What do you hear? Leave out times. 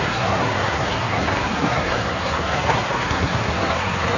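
Shallow stream rippling steadily over rocks in a riffle.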